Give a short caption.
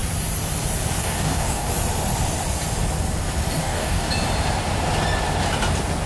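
Freight train of covered steel-coil cars rolling past: a steady rumble of wheels on rail.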